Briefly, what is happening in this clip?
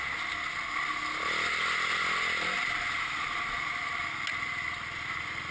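Dirt bike engine running while the bike is ridden.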